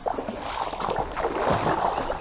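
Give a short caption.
Wading through shallow river water.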